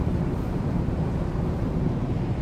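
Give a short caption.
Steady low rumble of a car ferry's engines as it berths, with wind buffeting the microphone.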